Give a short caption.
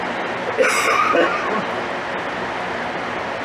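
Steady watery hiss from an aquarium.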